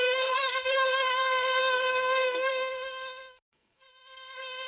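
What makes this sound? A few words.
mosquito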